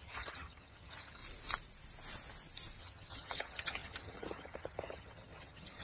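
Umaoi katydid (Hexacentrus) calling: short, high-pitched chirps repeated about twice a second, about thirteen in all. Faint rustling in the undergrowth sounds between them.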